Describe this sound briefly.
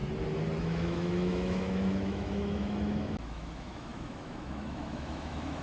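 City street traffic noise.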